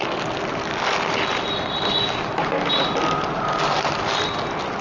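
Soft rustling of a cotton saree being unfolded and lifted up by hand, over a steady background hum, with one sharp click about two and a half seconds in.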